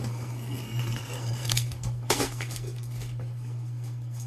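Hands handling a shrink-wrapped cardboard card box, the plastic wrap crinkling in a few short bursts about two seconds in, over a steady low hum.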